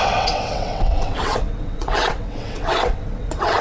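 Hands rubbing and sliding against a stack of cardboard trading-card hobby boxes: four short scraping swishes, about two-thirds of a second apart.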